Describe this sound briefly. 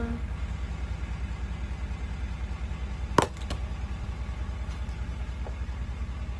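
Lifted Ford F-350 pickup's engine idling with a steady low rumble as its tire rolls over a plastic glue bottle.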